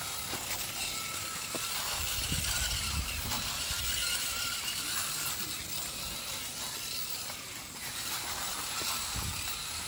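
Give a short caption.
RC rock crawler's Hobbywing Fusion Pro brushless motor and geared axle whining, the pitch wavering with the throttle as it climbs stone steps, with light clicks and knocks of tyres and chassis on the stone.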